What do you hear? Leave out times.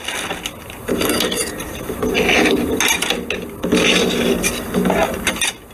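Plastic model-kit sprues being handled and moved across a cutting mat: intermittent light clicks, clatters and rubbing as the parts trees knock together and slide.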